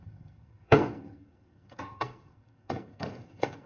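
Cordless power tools and a cordless flashlight knocking against each other and the shelf as the light is pulled out one-handed. A solid thump comes about a second in, light taps with a short ring near two seconds, then a quick run of clicks and knocks toward the end.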